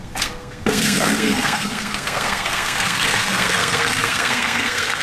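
Water poured from a plastic pot into a large metal pot: a steady, heavy gushing pour that starts about half a second in.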